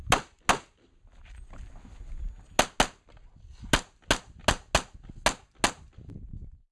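Handgun shots fired in a USPSA stage: about ten sharp reports, mostly in quick pairs with short gaps between pairs. The sound cuts off suddenly near the end.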